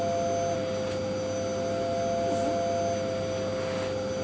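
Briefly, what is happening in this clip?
Canister vacuum cleaner running with a steady whine.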